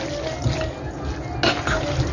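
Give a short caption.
Spaghetti in sauce being tossed with two wooden spatulas in a non-stick pot: faint wet squelching with soft scrapes and knocks of the wood on the pot.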